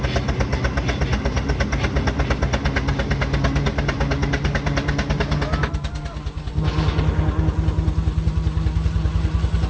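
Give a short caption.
Foden steam wagon under way on the road, heard from on board: a fast, steady beat of exhaust and engine clatter over a low hum.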